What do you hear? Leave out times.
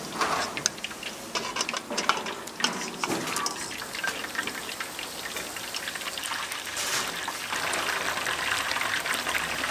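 Battered boneless chicken deep-frying in a cast-iron cauldron (gamasot) of hot oil: a loud, steady sizzle and crackle with scattered sharp clicks and taps.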